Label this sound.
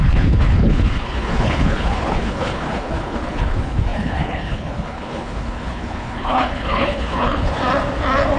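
wind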